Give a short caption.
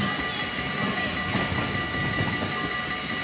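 A train of Dutch NS blue-and-yellow intercity passenger coaches rolling past at close range. Steady wheel-on-rail rumble with a constant clatter of wheels over the track, and a thin steady high tone running underneath.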